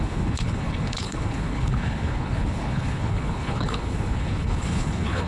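Steel rock hammer striking and prying at sandstone: a handful of sharp, separate clicks and knocks over several seconds, breaking off a small chip of rock. Low wind rumble on the microphone underneath.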